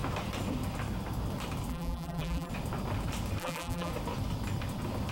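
Handling noise from a folding softbox being assembled: the nylon fabric rustles and the flexible frame rods scrape and click as a rod is bent into a corner pocket, tensioning the fabric. A few scattered clicks, several close together around the middle, over a steady low background hum.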